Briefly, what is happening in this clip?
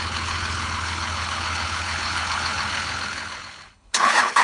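Cummins 5.9-litre inline-six turbo diesel idling steadily.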